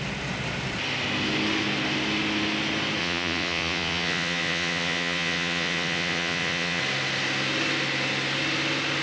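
Chevy Traverse's 3.6-litre V6 revved up from idle and held at a raised, steady engine speed, stepping up again about halfway, then dropping back right at the end. This is the rev to about 1500 RPM that spreads freshly added R134a refrigerant through the running A/C system.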